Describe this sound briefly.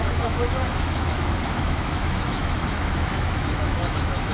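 Steady low rumble of street traffic and idling engines, with no distinct events.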